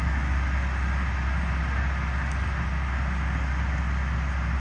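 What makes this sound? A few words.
heavy machinery engine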